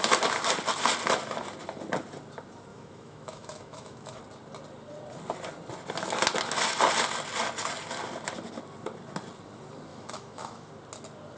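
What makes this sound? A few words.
plastic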